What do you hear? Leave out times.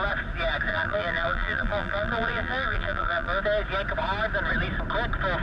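A voice speaking over a two-way radio, thin and muffled so that the words are hard to make out.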